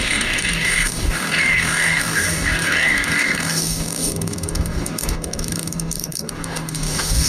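Spinning reel being cranked, a whir for the first three to four seconds, followed by a few sharp clicks.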